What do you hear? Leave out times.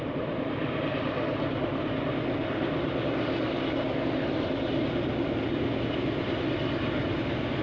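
BNSF GE C44-9W diesel locomotives working hard, pulling a freight train up a steep mountain grade: a steady engine drone that grows gradually louder as the train approaches.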